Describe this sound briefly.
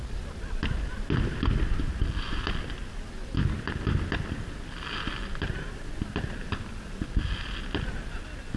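Aerial fireworks shells bursting in a string of sharp bangs at irregular intervals, some coming in quick runs of several.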